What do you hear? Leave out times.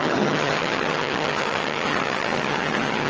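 Ocean surf breaking on a beach, a steady wash that swells and eases slowly, with wind buffeting the microphone.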